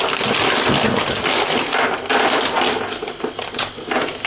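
Crinkling and rustling of plastic packaging being handled: a dense crackle that thins out over the second half.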